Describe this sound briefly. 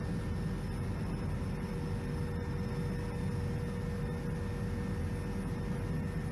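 Brazilian Air Force helicopter in flight, heard from inside the cabin: a steady drone of engine and rotor with a constant whine over it.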